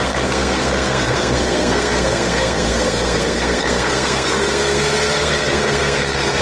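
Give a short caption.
Compact tractor engine running steadily under load, driving a rear-mounted snow blower that is clearing snow.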